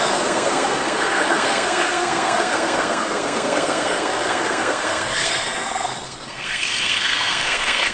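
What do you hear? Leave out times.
Traxxas X-Maxx RC monster truck's VXL-8s brushless electric motor and drivetrain whining under throttle over a steady hiss.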